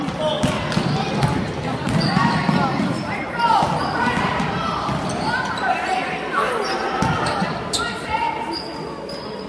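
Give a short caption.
Basketball game in a gym: a basketball dribbling and bouncing on a hardwood court, with spectators and players talking and calling out in the echoing hall.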